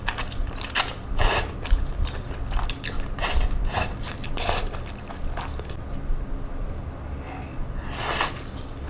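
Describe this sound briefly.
Flat noodles in sauce slurped and chewed close to the microphone, in short irregular bursts.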